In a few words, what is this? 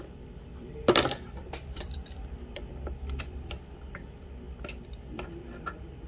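plastic parts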